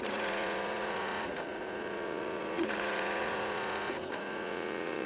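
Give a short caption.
FDM 3D printer printing.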